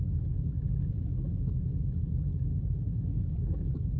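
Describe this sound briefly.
Steady low rumble of a car driving on a wet road, heard from inside the closed cabin.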